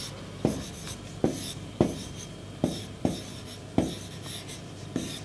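Handwriting on a board: about eight short, quick pen strokes, spaced unevenly.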